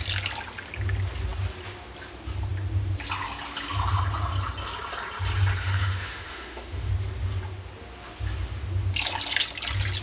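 Water poured from a glass measuring cup into a pressure cooker over raw pork ribs, splashing onto the meat near the start and again near the end, with another stretch of running water in the middle. A low hum pulses about every second and a half throughout.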